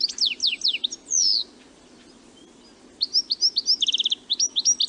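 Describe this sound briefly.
European goldfinch giving its twittering flight calls: two bursts of quick high chirps with falling slurs and short buzzy notes.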